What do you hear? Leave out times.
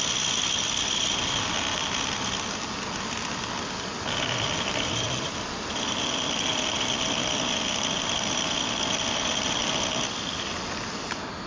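Precision Matthews PM-25MV benchtop milling machine running.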